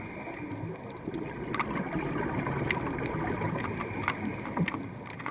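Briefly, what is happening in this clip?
Scuba regulator breathing heard underwater through a camera housing.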